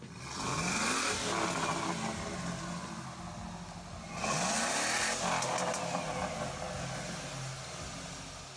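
Chevy SSR's V8 revved twice through its exhaust, rising in pitch about half a second in and again, louder, around four and a half seconds in, then settling back to a steady idle.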